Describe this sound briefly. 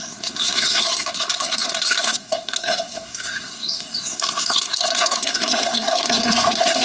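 Cooking oil poured from plastic bottles into a tall square steel-tube quench tank: a steady splashing pour with a hollow ringing tone that slowly rises in pitch as the tube fills. The pour stops and starts a few times.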